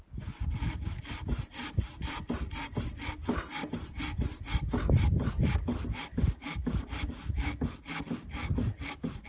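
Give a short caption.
Handsaw cutting through a thick pressure-treated timber by hand.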